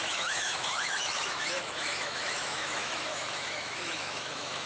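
Electric 1:10 off-road RC buggies racing: brushless motors whining, the pitch rising and falling as the cars accelerate and brake through the corners, mostly in the first two seconds, over a steady hiss.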